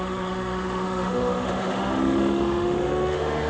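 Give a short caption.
FoodSaver V2440 vacuum sealer's pump running on its vac-and-seal cycle, a steady motor hum drawing the air out of a bag of meat.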